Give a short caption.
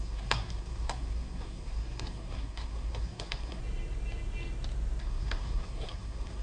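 Typing on a computer keyboard: irregular, quick keystrokes clicking, over a low steady hum.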